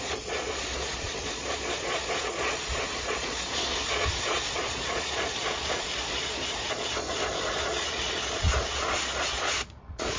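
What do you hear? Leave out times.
Gravity-feed airbrush spraying white base-coat paint onto spinner blades.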